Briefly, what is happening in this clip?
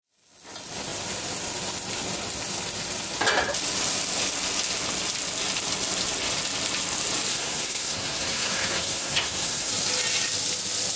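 Small minced-meat kebabs (kebapia) sizzling steadily on a hot flat steel griddle.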